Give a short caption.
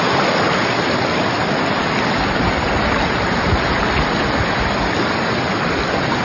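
Shallow river rapids rushing steadily over rocks, a constant even rush of water.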